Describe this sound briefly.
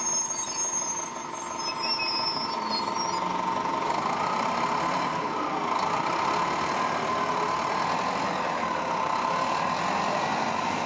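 Detroit Diesel Series 50 diesel engine of a 1996 Nova RTS transit bus, heard from on board, with an Allison automatic transmission.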